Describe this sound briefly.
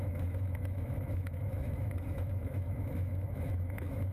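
Steady, loud low rumble of wind and road vibration picked up by a seat-post-mounted GoPro Hero 2 as the bicycle rolls along a paved path.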